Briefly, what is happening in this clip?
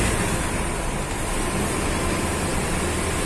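Steady engine drone and road rumble heard from the driver's cab of a Marcopolo Torino city bus under way, with tyre noise on a wet road.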